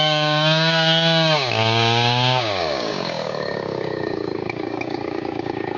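Stihl 070 two-stroke chainsaw cutting into a tree trunk at high revs, its pitch stepping down once a little before two seconds in. About three seconds in the engine winds down and settles to a steady idle.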